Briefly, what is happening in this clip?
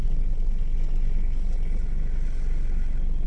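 A car driving, its engine and road rumble steady and low, with the engine's pitch shifting a little as it goes.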